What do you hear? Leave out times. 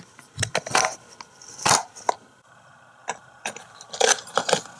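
Hot Wheels plastic playset and die-cast toy cars being handled: scattered clicks, knocks and scraping as the cars are pushed along the plastic track.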